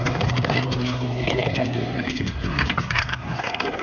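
Small screwdriver working screws out of a laptop's plastic bottom panel: a run of light, irregular clicks and scrapes over a faint low hum.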